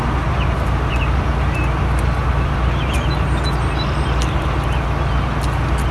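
Low, steady rumble of an idling semi truck's diesel engine, with a few faint short bird chirps over it.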